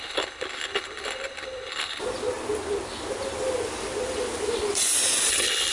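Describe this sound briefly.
Byrna SD CO2 launcher with a custom valve pin.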